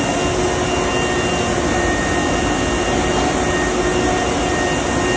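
Steady mechanical noise of a Hankyu electric train, the Kyo-train Garaku: a constant hiss and hum with a few steady whining tones over it, unchanging throughout.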